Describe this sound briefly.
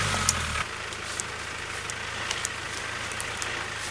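Land Rover Discovery's 200Tdi turbodiesel engine running at low revs as the vehicle crawls along a rutted, tilted dirt track.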